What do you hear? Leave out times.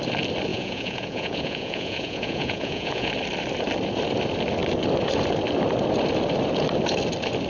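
Bicycle rolling down a dirt and gravel trail. Tyre noise and air rushing past the helmet-mounted camera, with scattered rattles and clicks.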